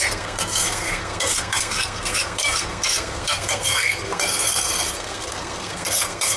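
Minced beef and pancetta sizzling in a pot while tomato paste is scraped out of a steel bowl with a spoon and stirred in with a wooden spoon. Irregular clicks and scrapes of the spoons against bowl and pot sound over the frying hiss.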